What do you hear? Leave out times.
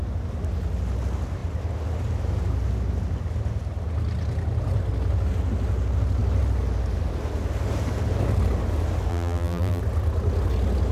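Wind rumbling on the microphone over waves and surf, with powerboat engines running through the rough inlet.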